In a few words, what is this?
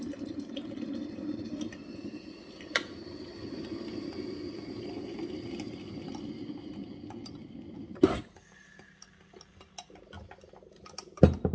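spoon stirring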